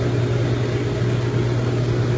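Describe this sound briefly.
Steady low hum under a faint even hiss, with no distinct events: background room tone.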